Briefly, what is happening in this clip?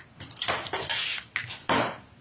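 Craft knife cutting along a metal ruler into cardstock: soft scraping strokes, with clicks and taps of the ruler and knife being set and moved.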